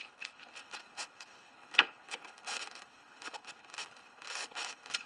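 A few short, sharp clicks and taps while a silicone pastry brush is worked between the butter dish and the croissant-dough twists on the baking sheet. The loudest click comes about two seconds in, and another comes near the end.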